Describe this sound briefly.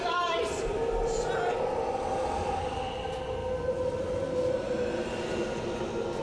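Stage storm soundscape.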